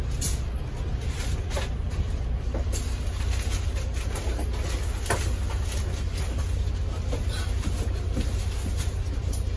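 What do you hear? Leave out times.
London double-decker bus running, heard from the upper deck: a steady low rumble, with a few faint clicks now and then.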